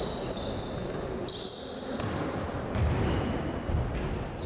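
Basketball bouncing on the court a few times, mostly in the second half, with short high squeaks of sneakers on the gym floor throughout.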